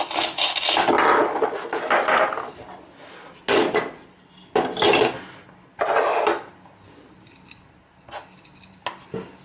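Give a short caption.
Plastic toy knife cutting velcro-joined plastic toy fruit apart: several rasping rips of hook-and-loop fastener tearing.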